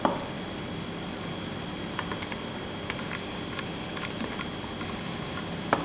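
A few small, sharp clicks and taps from fly-tying tools being handled and set down: one just after the start, a cluster of light ticks a couple of seconds in, and another near the end. Underneath is a faint steady room hum with a thin high tone.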